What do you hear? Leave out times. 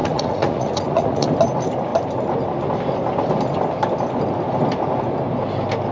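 Steady engine and road noise inside a semi-truck's cab while driving, with a few sharp clicks and rattles scattered through it.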